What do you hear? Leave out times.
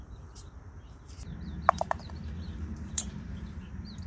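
Garlic cloves being peeled with a small knife and dropped into an enamel bowl, a few landing with a short ringing clink.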